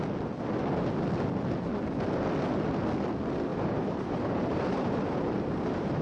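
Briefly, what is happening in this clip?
Wind buffeting a helmet-mounted camera microphone as the horse goes at speed, a loud, steady rumbling rush that covers other sound.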